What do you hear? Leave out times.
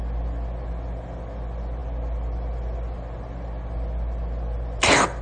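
Cat purring loudly close to the microphone, a steady low rumble.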